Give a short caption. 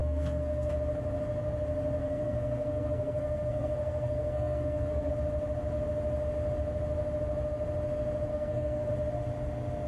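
Freight locomotive cab while the train runs, a steady low rumble under a constant high whine.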